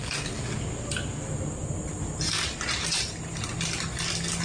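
Crinkling and crackling of a wrapper being peeled open by hand, in scattered short bursts that come thickest about halfway through.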